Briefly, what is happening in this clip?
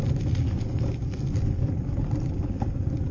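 Steady low rumble of wind buffeting a bike-mounted action camera's microphone, mixed with the bicycle's tyre and rolling noise as it rides, with scattered small clicks and rattles.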